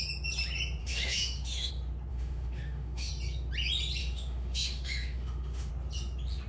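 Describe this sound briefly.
Fischer's lovebirds calling: short, shrill squawks and chirps in irregular clusters, with brief lulls between, over a steady low hum.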